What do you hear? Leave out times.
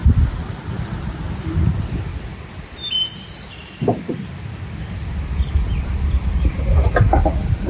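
Scattered short bird calls over a low rumble, with a few sharp clinks of a metal skimmer against a cooking pot and a china bowl as rice is served.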